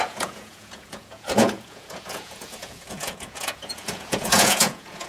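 Latches of a diamond-plate aluminum truck toolbox clicking and knocking as they are worked, with a louder knock a little under one and a half seconds in. Near the end the side-opening lid swings out and down on its support chains with a longer metallic clatter, the loudest sound here.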